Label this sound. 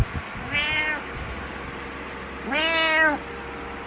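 cat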